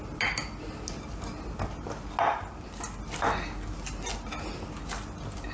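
Glass mixing bowl knocking and clinking on a stone counter as pizza dough is kneaded by hand inside it: three louder knocks with a short ring among softer taps.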